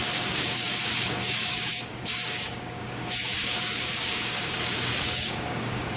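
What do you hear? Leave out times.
Compressed-air spray gun with a siphon cup spraying finish: a loud hiss in a few short bursts with brief gaps.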